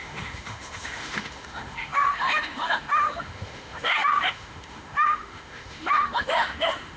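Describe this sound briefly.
A dog barking repeatedly while running an agility course: a dozen or so short, sharp barks spread through.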